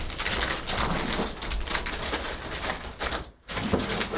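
Plastic card-pack wrapper crinkling and rustling as hands open it, with a brief pause about three and a half seconds in.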